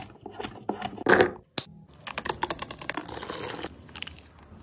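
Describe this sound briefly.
A run of separate kitchen-prep sounds in short clips.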